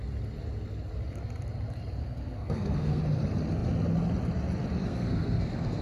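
Low, steady rumble of road traffic that grows louder about two and a half seconds in.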